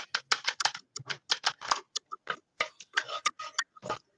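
Chopped garlic frying in hot oil in a wok, crackling with a quick, irregular run of sharp pops.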